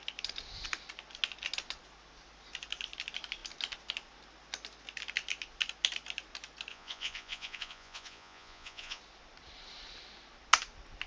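Computer keyboard being typed on in quick runs of keystrokes with short pauses between them. The clicks thin out for a couple of seconds, then one sharper key press comes near the end.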